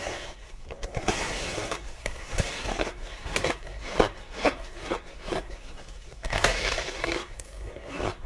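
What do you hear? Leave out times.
Close-up crunching and chewing of large ice chunks coated in matcha and milk powder, bitten off in big mouthfuls. A fast, continuous run of crisp cracks and crunches.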